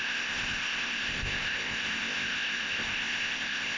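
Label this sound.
car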